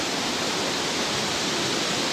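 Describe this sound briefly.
Mountain stream rushing over rocks: a steady, even hiss of white water.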